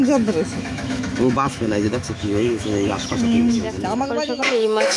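People talking: voices running through, with only short pauses.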